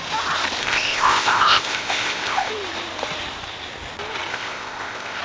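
Steady rushing noise, typical of wind buffeting the microphone on a snowy slope, with a few short, high, gliding cries from voices at the sledding hill.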